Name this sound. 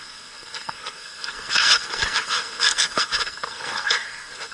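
clicks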